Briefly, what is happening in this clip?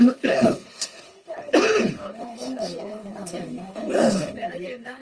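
A person's voice.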